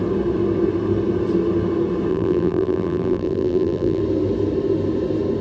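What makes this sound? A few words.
propane burner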